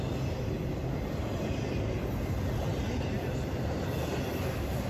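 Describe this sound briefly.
An intermodal freight train of semi trailers riding on flatcars passing close by: a steady rumble and rattle of steel wheels on rail, with a faint high wheel squeal.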